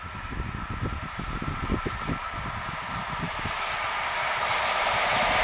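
PKP EU07 electric locomotive hauling a passenger train, approaching at speed: its rushing noise grows steadily louder over the second half as it nears. Wind buffets the microphone in the first half.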